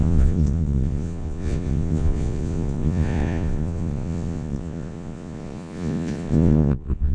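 Wind rumbling on the microphone over sea surf washing against shore rocks, cutting off abruptly near the end.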